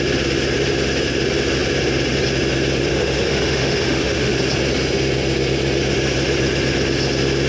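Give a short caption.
Custom motorcycle engine running steadily while cruising.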